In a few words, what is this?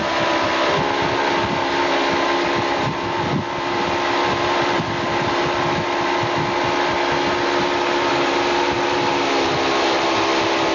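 boat engine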